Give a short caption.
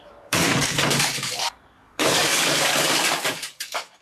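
A Bosch washing machine being smashed: heavy blows on its casing, with crashing and shattering glass, in several separate bursts.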